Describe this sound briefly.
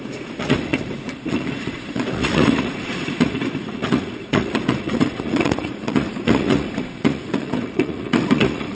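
Fireworks going off all around.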